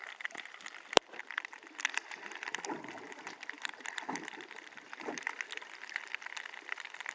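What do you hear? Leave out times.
Water gurgling and sloshing around a camera used while snorkelling, with a constant fine crackle of small clicks.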